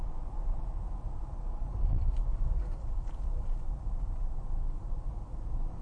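Car driving at about 60 km/h on a highway, heard from inside the cabin: a steady, fluttering low rumble of road and engine noise.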